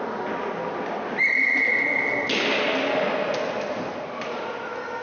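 A referee's whistle blows one steady note for about a second, cut off by a single sharp crack that rings on in the large arena. Faint chatter runs underneath.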